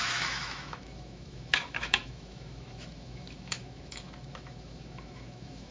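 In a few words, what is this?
electric screwdriver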